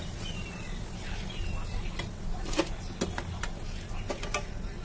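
Dal fritters (dahi bada) sizzling in hot oil in a pan, with several light clinks of a perforated steel skimmer against the pan as they are scooped out.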